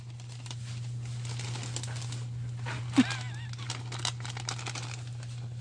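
Plastic snack bags crinkling and rustling as one is pulled off a store shelf, over a steady low hum. A single short honk-like voice sound comes about three seconds in.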